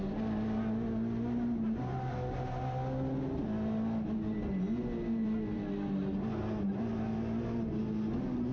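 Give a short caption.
Citroën C2 R2 rally car's engine, heard from inside the cockpit, running hard at high revs.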